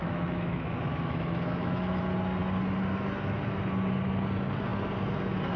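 Steady drone of an engine running, a low even hum over a noisy rumble.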